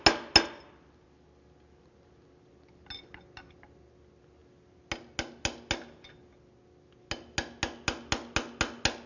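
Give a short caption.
Ball peen hammer striking a steel drift to drive the front end cap off a rotary vane vacuum pump.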